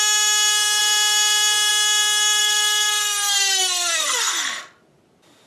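Brushless motor running at half throttle with a steady high whine, then winding down, the pitch falling from about three and a half seconds in until it stops just before five seconds in.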